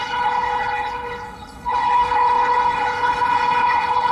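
WAP-5 electric locomotive's air horn sounding a long, steady chord. It fades about one and a half seconds in, then comes back louder and holds.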